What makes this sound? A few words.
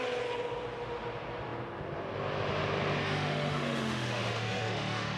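sports car engine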